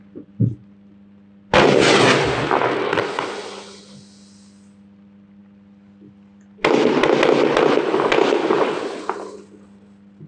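WECO "Frequency" 46-shot, 20 mm fireworks compound firing two volleys, one nearly two seconds in and the second about five seconds later. Each volley starts suddenly with sharp cracks and fizzes out over two to three seconds; the second has several separate cracks in quick succession.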